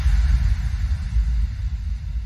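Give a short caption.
The tail of a hardstyle track: a deep bass rumble on its own, fading slowly away.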